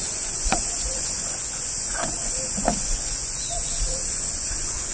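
Steady, high-pitched chorus of insects, with a few light knocks about a second in and again near the middle.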